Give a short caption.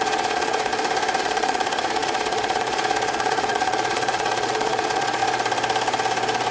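Film projector running: a steady motor whir with a rapid, even clatter.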